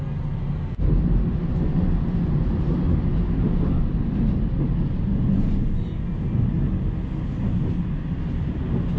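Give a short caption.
Tram running, heard from inside the car: a steady low rumble of steel wheels on the rails and the running gear, with a few faint clicks.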